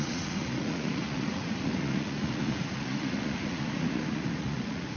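Thunderstorm: a low, continuous rumble of rolling thunder over a steady hiss of wind.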